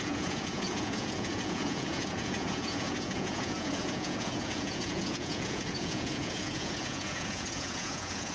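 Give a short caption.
CLAAS Magnum small square baler running empty on a test run, a steady loud mechanical clatter of its drive chains and moving parts, with the driving engine running under it.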